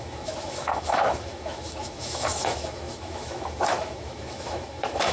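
Paper magazines being handled and shifted on a wooden floor: several short rustles and slides of glossy paper, with quiet room tone between them.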